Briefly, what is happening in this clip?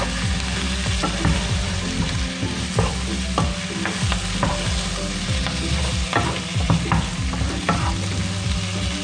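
Chicken drumsticks with chopped onion, tomato and curry leaves sizzling in hot oil in a nonstick pan, while a wooden spatula stirs them, knocking and scraping against the pan at irregular intervals.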